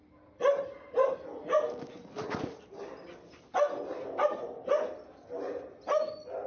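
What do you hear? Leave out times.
Dog barking in animal-shelter kennels, in runs of two or three barks separated by short pauses.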